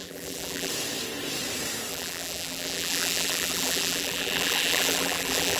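Water spraying steadily from a handheld LED shower head, an even hiss that grows a little louder about halfway through.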